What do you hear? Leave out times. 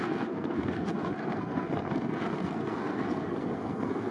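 Steady roar of breaking surf mixed with wind buffeting the microphone.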